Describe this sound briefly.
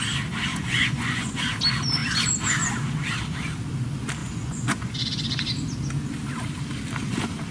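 Songbirds singing and calling.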